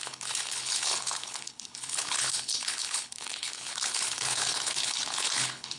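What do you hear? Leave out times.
Thin clear plastic wrap crinkling as it is peeled off a new 3x3 speedcube, in quick, irregular crackles.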